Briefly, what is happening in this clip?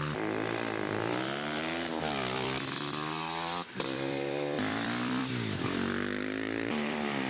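Supermoto-style motorcycle engines revving hard as the bikes accelerate up the hill, over and over. The pitch climbs, drops at each gear change or lift off the throttle, and climbs again.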